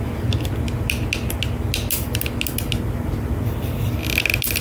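A kitchen knife slicing cherry tomatoes into rounds on a wooden cutting board, the blade clicking against the board in a string of sharp ticks, then a quick cluster of them near the end, over a steady low hum.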